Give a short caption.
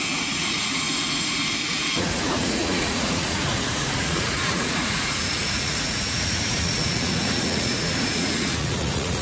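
The Rolls-Royce AE 2100D3 turboprop engines of a KC-130J Super Hercules running: a loud, steady turbine roar with a high whine. The tone changes abruptly several times along the way.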